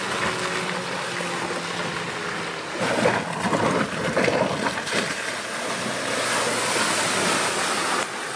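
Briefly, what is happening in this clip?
Land Rover Defender P300's engine pulling the SUV through a flooded, muddy track, its note rising and falling, with a steady wash of water and mud splashing from the tyres. The sound changes abruptly a couple of times.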